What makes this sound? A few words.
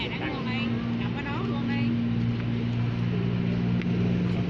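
engine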